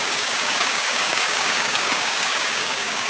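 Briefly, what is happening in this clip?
Steady hiss.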